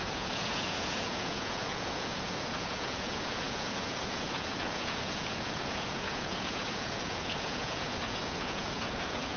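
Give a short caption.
Tsunami floodwater rushing through a port, a loud, steady wash of noise that does not let up.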